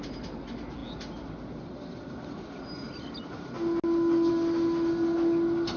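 WAP-4 electric locomotive horn sounding one steady blast of about two seconds, starting a little past halfway, over the low rumble of the approaching train. A few faint bird chirps in the first half, and a sharp click as the horn stops.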